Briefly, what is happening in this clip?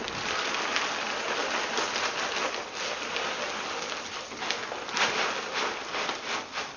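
Plastic bags of whole coffee beans crinkling and rustling as they are handled and opened.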